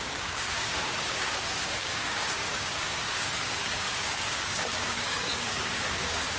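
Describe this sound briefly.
A steady, even hiss of outdoor noise.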